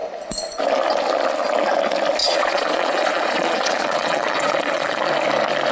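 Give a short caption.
A knock and a few ringing clinks from the lid of an enamelled cast-iron pot.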